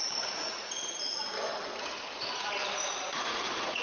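Indoor futsal play on a wooden sports-hall floor: shoes squeak briefly and repeatedly on the boards while the ball is kicked and bounces, with a couple of sharper knocks, one near the start and a louder one near the end. Players' voices call out in the hall.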